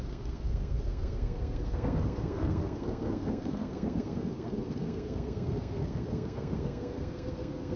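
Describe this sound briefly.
Thunderstorm: steady rain with rumbles of thunder.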